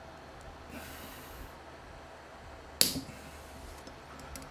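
A steel bolt seized in the aluminium spindle carriage breaks free under an Allen wrench with a single sharp crack about three seconds in. A low steady hum runs underneath.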